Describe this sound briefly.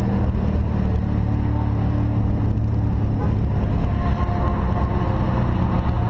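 C6 Corvette's V8 pulling away and driving at low speed.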